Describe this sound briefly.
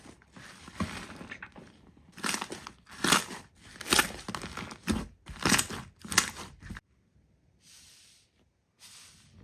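Slime being squished and pressed.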